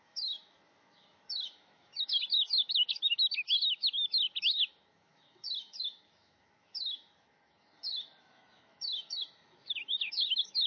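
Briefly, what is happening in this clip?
Kecial kuning, the Lombok yellow white-eye (Zosterops), calling.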